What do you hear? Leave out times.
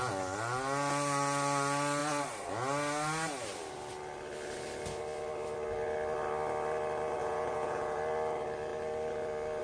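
Chainsaw cutting through a palm trunk.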